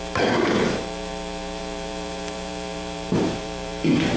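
Steady electrical mains hum, broken by three brief louder sounds: one about half a second in, a short one past three seconds, and one just after four seconds.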